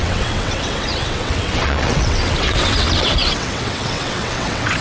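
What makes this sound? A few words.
birds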